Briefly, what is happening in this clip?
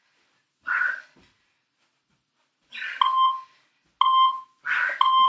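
Hard exhales from a person exercising.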